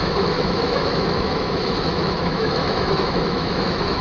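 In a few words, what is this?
freight train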